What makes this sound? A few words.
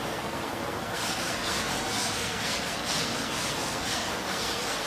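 canvas rubbing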